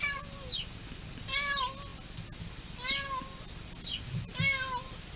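Domestic cat meowing four times, each meow about half a second long and spaced roughly a second and a half apart, with short higher squeaks in between.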